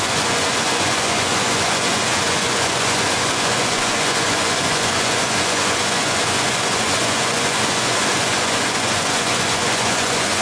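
A steady, even hiss across the whole range with no changes, clicks or tones, loud enough to cover everything else.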